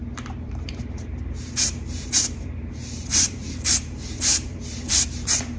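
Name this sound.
air blower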